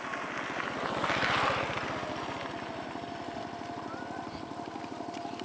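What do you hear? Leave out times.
A small engine running steadily, its rapid even pulses continuing throughout.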